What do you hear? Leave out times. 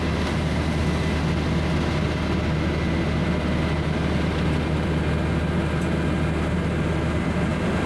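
Steady cabin drone of the Grumman G-1 (Gulfstream I) research aircraft's twin turboprop engines in level flight: a constant low rumble with a fixed whine above it.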